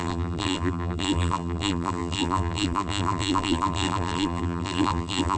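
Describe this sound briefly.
Hand vacuum pump being stroked to suck old brake fluid out of the master cylinder reservoir through a tube.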